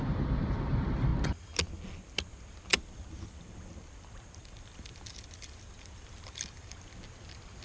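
Car cabin road noise from driving, cut off suddenly after about a second and a half. It gives way to a quieter steady hiss with a few sharp clicks, three close together and one later, as hands handle a baitcasting rod, reel and crankbait lure.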